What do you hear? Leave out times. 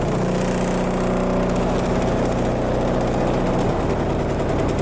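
A 15-inch subwoofer in a ported welded-steel box playing loud, continuous bass.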